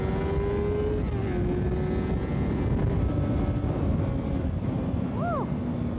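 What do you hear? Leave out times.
Sport motorcycle engine accelerating hard.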